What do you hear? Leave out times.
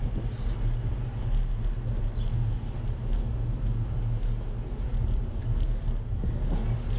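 Wind buffeting the microphone and tyre noise from a bicycle rolling along a paved street, heard as a steady low rumble.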